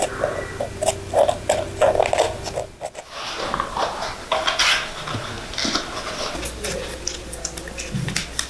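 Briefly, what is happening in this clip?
A steel pick scraping and prying at the dry, brittle leather of an old boot upper, a run of small crunching clicks and scrapes.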